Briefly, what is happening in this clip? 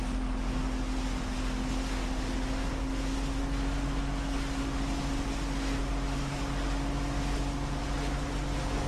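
Small motorboat's engine running at a steady pitch while under way through choppy water, with water rushing by the hull and wind buffeting the microphone.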